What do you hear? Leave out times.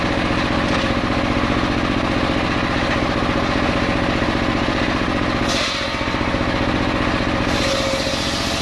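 Homemade engine-driven circular saw bench running continuously, its large blade ripping coconut wood lengthwise.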